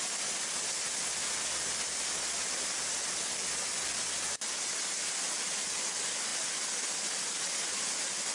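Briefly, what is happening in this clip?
Bigăr waterfall: many thin streams of water splashing down a moss-covered rock dome into a pool, a steady rush of falling water, running low after a long drought.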